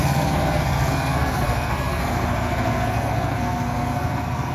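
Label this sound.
scraper engine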